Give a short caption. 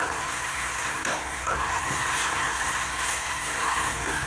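Minced pork sizzling in a non-stick frying pan with soy sauce. A metal tablespoon stirs it, scraping and clicking against the pan at irregular moments over the steady frying.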